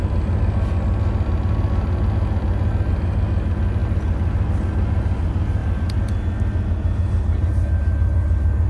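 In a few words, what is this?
tank engine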